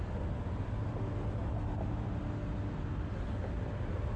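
Steady low rumble of road traffic, with a faint steady engine hum.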